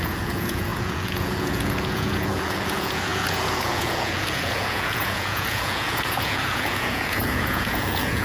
Ames, IA, USA - commercial district traffic